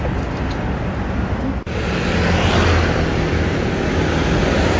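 Road traffic: a motor vehicle's engine running close by, a steady low rumble that swells in the middle as it passes. The sound cuts out for an instant just before two seconds in.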